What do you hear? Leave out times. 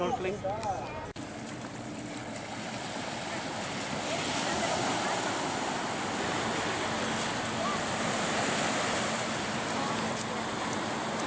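Small waves washing onto a sandy beach.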